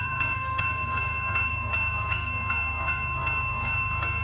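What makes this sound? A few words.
crossing bell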